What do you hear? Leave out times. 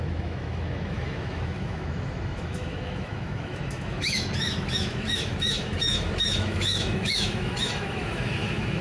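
Rose-ringed parakeet calling in runs of short, sharp repeated screeches.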